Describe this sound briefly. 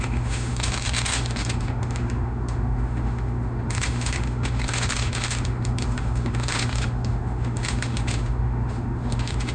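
Paper and plastic packaging of a sterile catheter kit rustling and crinkling as it is opened and unfolded, in scattered bursts.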